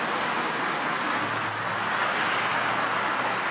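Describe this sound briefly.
Street traffic: cars driving past one after another, their tyre and engine noise swelling and fading in turn.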